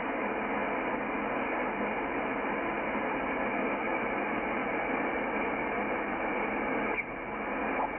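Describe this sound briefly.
Shortwave receiver static: a Yaesu FTdx10 in upper sideband giving a steady, thin hiss of band noise as it is tuned across an empty stretch of the 17 MHz band.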